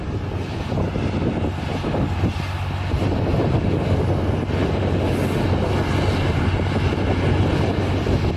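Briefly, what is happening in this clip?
Tornado multiple rocket launcher firing a salvo: a continuous rushing roar of rockets leaving the tubes, with a steady low hum underneath.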